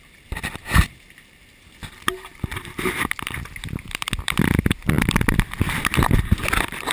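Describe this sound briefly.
Heavy rain, with drops striking the camera's waterproof housing as many scattered sharp taps.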